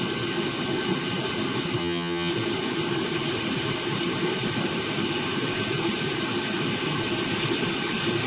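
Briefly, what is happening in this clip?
Quick TR1300A hot air station handpiece blowing air at a raised fan speed.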